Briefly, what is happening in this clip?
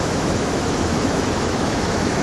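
Mountain stream rushing over rocks and small cascades: a steady, unbroken rush of water.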